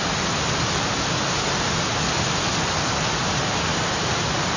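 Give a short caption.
Small stream waterfall, water pouring over the drop in a steady, unbroken rush with a bright hiss.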